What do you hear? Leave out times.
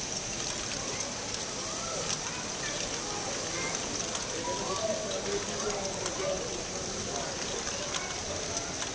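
Continuous rattling clatter of many small plastic balls running through LEGO Great Ball Contraption modules, with small clicks from their geared mechanisms. Voices of a crowd chatter underneath.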